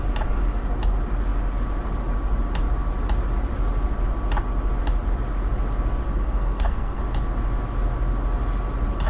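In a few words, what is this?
computer mouse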